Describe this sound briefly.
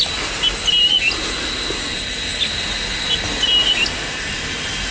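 Insects droning at a steady high pitch.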